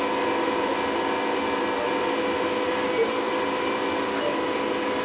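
MendelMax 3D printer running at 30% speed, its stepper motors giving a steady whine of several held tones.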